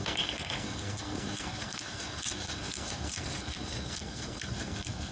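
Hand-twisted pepper mill grinding pepper, an irregular string of crunching clicks, about two or three a second.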